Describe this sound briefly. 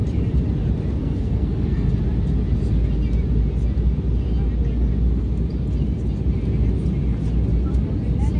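Steady low cabin roar of an Embraer 190 airliner in flight on approach: the hum of its turbofan engines and rushing airflow, heard from a window seat.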